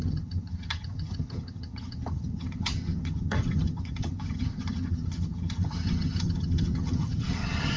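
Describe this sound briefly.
Small clicks and rattles of wires and a plastic connector being handled and worked loose by hand, with a couple of brief rustling bursts, over a steady low hum.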